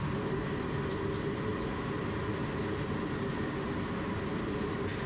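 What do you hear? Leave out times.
Commercial wok range running with a steady loud rush, with water boiling in a carbon-steel wok as diced tomatoes are blanched.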